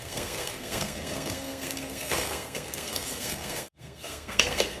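A plastic packet rustling and crinkling as disposable plates are pulled out of it, then a few sharp clatters of plates being handled near the end.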